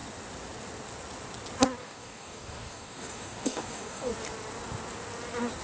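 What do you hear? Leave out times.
Honeybees buzzing around an open hive, single bees now and then sliding in pitch as they pass close. A few sharp wooden knocks come as the frames are handled.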